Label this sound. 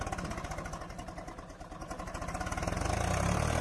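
tractor engine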